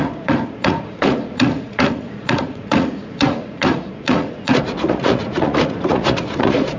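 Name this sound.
hand tool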